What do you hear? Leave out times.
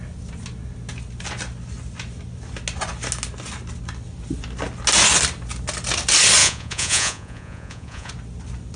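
Gift wrapping paper being torn off a cardboard box by hand in short rips.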